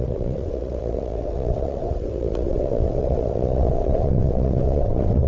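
Low, dark wind rumble with no pitch to it, swelling a little in the second half.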